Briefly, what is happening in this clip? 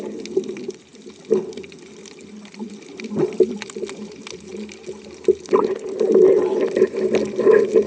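Muffled underwater water noise picked up by a camera in its housing: a steady low rushing and swirling as the diver moves through the water.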